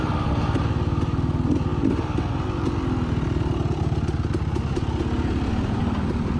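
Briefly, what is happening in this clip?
KTM dirt bike engine running under throttle.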